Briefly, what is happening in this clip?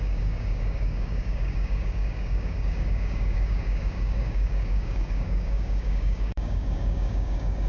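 Twin Alco WDM-3A diesel locomotives, each with a 16-cylinder ALCO 251 engine, idling at standstill with a loud, steady low rumble.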